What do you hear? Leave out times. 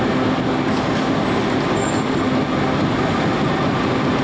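Lead-edge-feed four-colour corrugated board printing machine running at production speed: a steady, loud mechanical din with a faint whine.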